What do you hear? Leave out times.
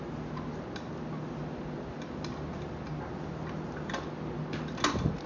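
A shod horse hoof handled on a metal hoof stand: scattered light clicks.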